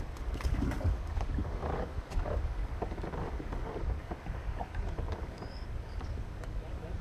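Low wind rumble on the microphone with scattered light knocks and clicks. The rumble cuts off suddenly near the end.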